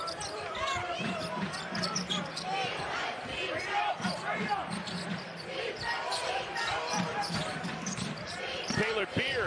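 Basketball dribbled on a hardwood arena court during live play, with the arena's crowd voices and short squeaks mixed in.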